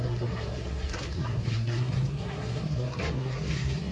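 Shallow water trickling, over a steady low hum.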